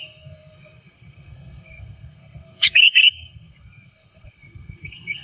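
Sooty-headed bulbul calling: one loud burst of three or four quick notes about two and a half seconds in, with fainter chirps before and after.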